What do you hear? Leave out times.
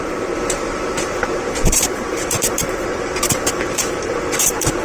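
Stick welding arc from an iBELL 220A IGBT inverter welder, with the electrode being struck and tapped on the steel bracket. Sharp crackles and clicks come throughout, and the arc catches and sputters in three hissing bursts.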